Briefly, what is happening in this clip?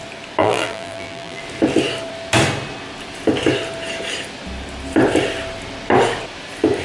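A large survival knife cutting raw meat on a wooden cutting board.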